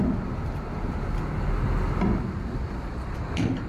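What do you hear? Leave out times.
Irregular knocks and clacks, about seven of them, as workers handle the wooden crates and frames holding new motorcycles inside a steel shipping container, over a steady low rumble.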